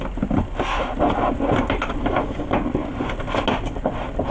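Packing wrap being pulled off and handled: irregular crinkles and small clicks, with one sharper snap about three and a half seconds in.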